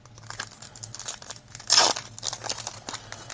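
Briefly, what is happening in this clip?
Foil trading-card pack being crinkled and torn open by hand, with two louder rips.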